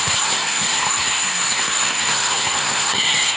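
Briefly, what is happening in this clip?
Sawmill saw running and ripping lengthwise through bengkirai hardwood timber: a steady high whine and hiss.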